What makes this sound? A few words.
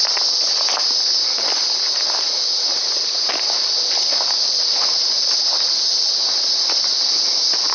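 footsteps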